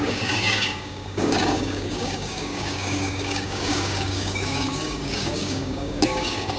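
Sliced onions frying in hot oil in an aluminium pot, a steady sizzle that grows louder about a second in, with a wooden spatula stirring and scraping against the pot.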